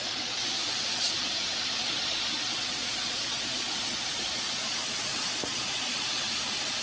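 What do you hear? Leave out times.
Steady hissing noise over a low hum, with a few sharp clicks.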